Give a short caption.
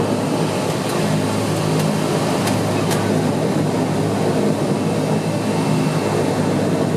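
Bombardier Dash 8-100 turboprop engine and propeller running at low power while the aircraft taxis after landing, heard inside the cabin beside the engine: a steady drone with a low hum and a faint high whine.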